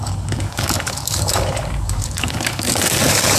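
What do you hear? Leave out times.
Dry macaroni poured from a bag into a stainless steel pot.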